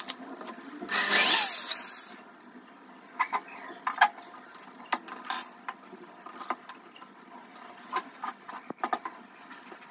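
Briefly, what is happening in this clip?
Wooden blocks and metal bar clamps being handled on a tile floor: scattered knocks and clicks.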